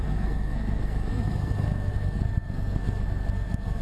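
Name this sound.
aircraft engine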